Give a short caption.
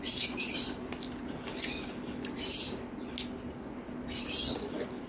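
Close-miked eating sounds.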